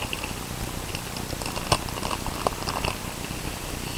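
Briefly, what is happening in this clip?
A domestic cat purring steadily.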